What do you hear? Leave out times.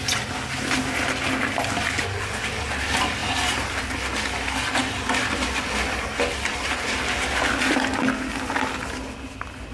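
Rubber-gloved hand scrubbing a porcelain toilet bowl.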